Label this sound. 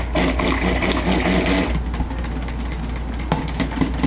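immersion blender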